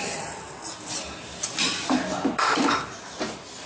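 Wooden spatula stirring sugar into milk in a metal saucepan, with irregular scrapes and light knocks of the spatula against the pan. The loudest knocks come a little past halfway.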